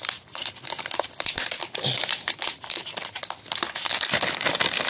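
Plastic and paper packaging crinkling and rustling as it is handled and pulled open, with many small crackles and a little tearing.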